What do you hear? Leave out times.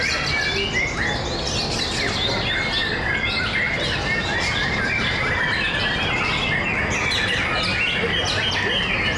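White-rumped shamas (murai batu) singing in a dense, unbroken stream of rapid chirps and whistles, as at a shama singing contest.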